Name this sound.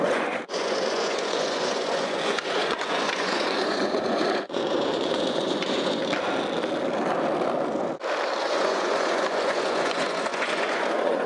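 skateboard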